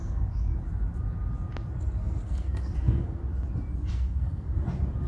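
Steady low rumble of wind buffeting the microphone, with a few soft handling sounds as small clay bricks are set into wet cement: a sharp click about one and a half seconds in, a dull thump a little later and a brief scrape near the end.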